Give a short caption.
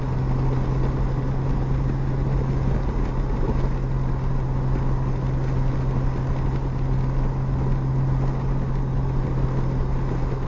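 Honda Gold Wing's flat-six engine running at cruising speed, with wind and road noise. Its pitch climbs slowly.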